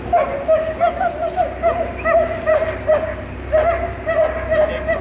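German shepherd giving rapid, repeated high yips and whining calls, about three a second, with a brief gap around three and a half seconds in.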